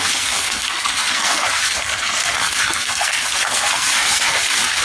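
Several dogs wading and splashing through a shallow creek, their paws sloshing in the water in a run of small, irregular splashes.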